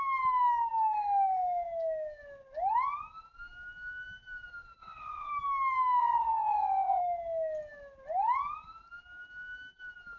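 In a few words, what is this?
siren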